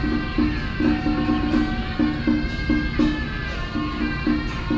蘇澳鎮港邊里, Yilan County - Small village
In the square, Funeral, Hot weather, Traffic Sound, Birdsong sound, Small village, Garbage Truck